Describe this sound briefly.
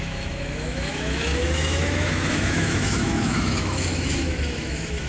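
A motor vehicle passing on the street.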